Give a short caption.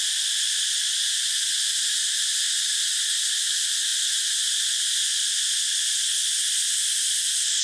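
Loud, steady chorus of insects.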